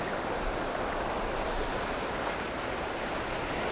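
Steady wash of shallow beach surf breaking and foaming, with some wind noise on the microphone.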